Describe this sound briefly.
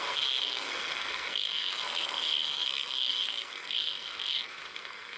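Electric grinding wheel spinning while the tip of a small steel screw is ground down on it to shorten it. There is a steady whir.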